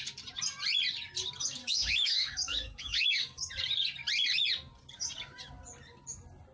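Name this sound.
bird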